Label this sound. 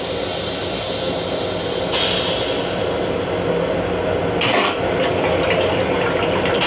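train car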